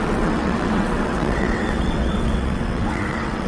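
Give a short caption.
Steady outdoor street background noise, a hum and hiss with no distinct event.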